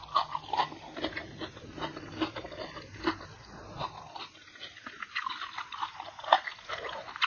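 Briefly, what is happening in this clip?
A person chewing and crunching food close to the microphone, in irregular crunches.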